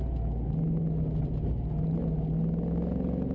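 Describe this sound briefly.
1999 Pontiac Trans Am WS6's LS1 V8 heard from inside the cabin, its revs rising and falling again and again as the car is driven hard through an autocross course.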